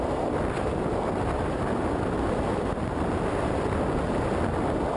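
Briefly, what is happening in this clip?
Steady rush of airflow buffeting a GoPro camera mounted on a flying FPV Raptor model plane.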